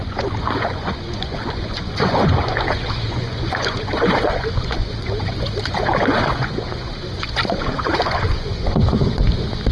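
Kayak paddle strokes: the blades splashing into the water about every two seconds. A few sharp knocks near the end.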